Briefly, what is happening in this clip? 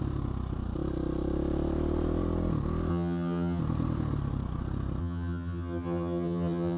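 GasGas 350 four-stroke single-cylinder dirt bike engine under way.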